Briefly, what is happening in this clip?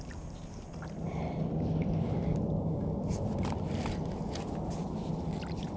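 Fishing kayak moving on calm water.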